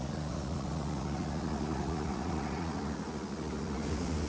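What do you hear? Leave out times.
Heavy truck diesel engine idling steadily with a low, even hum: the Cummins X15 inline-six of a Kenworth W900L tractor.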